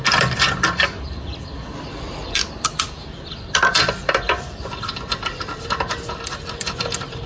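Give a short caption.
Light metallic clicks and ticks as lug nuts are run onto the wheel studs by hand.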